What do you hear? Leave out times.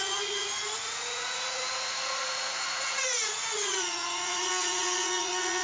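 Dremel rotary tool running with a steady high whine.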